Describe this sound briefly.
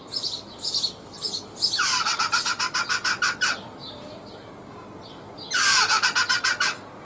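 Rock hyrax calling.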